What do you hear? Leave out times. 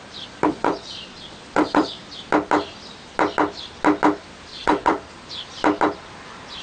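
Mallet striking a metal leather-stamping tool on vegetable-tanned tooling leather, tapping out a letter outline.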